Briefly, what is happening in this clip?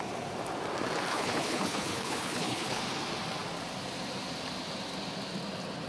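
Water jets from the Belanger Kondor KL1 touchless car wash's overhead arm spraying the car's roof and glass, heard from inside the car.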